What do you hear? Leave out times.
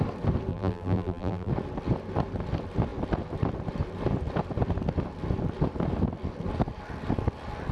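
Wind buffeting a bike-mounted action camera's microphone at around 28 mph, a loud, gusty rumble.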